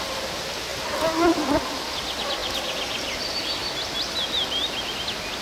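A fly buzzing briefly near the microphone, then a small bird singing a run of quick, high chirps and trills over faint forest background.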